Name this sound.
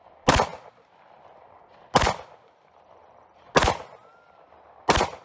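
pistol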